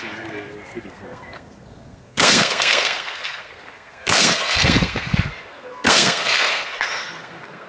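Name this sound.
rifle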